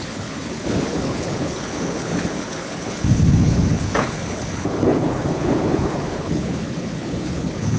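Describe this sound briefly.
Thunderstorm.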